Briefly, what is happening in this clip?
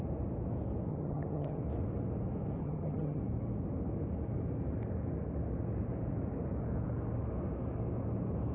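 Cessna 152's four-cylinder Lycoming engine running at low power through the landing, a steady low drone.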